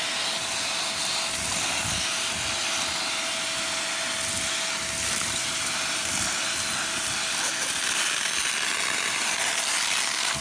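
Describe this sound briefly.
Shark vacuum cleaner running with a steady whine, its wand nozzle sucking up dry dirt and debris with a crunching, crackling rattle as bits go up the hose.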